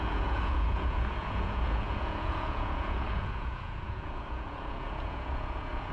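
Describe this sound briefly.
Motorcycle on the move: a steady rumble of wind and road noise with the engine running underneath, level throughout with no sharp events.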